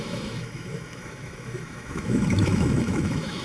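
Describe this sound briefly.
Scuba diver breathing through a regulator underwater.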